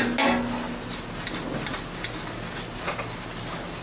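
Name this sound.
scissors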